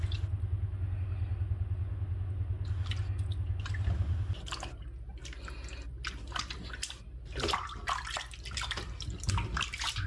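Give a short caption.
Hands sloshing and rubbing a boiled octopus in a steel basin of cold water, with splashes and drips.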